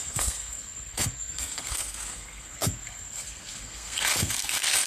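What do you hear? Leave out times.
A digging stick jabbed into hard, dry soil.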